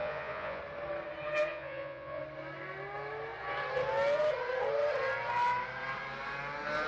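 Formula 1 cars' 2.4-litre V8 engines running at high revs on the circuit, heard at a distance. Several engine notes rise and fall through gear changes, growing louder in the second half as a car approaches.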